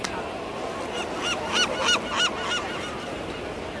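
A quick series of about six short, faint honking calls, each rising and falling in pitch, after a single sharp click near the start.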